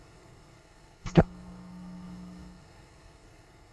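Steady background hiss. A little over a second in comes a short word, followed by a flat, low steady hum with overtones that lasts about a second and a half and then stops.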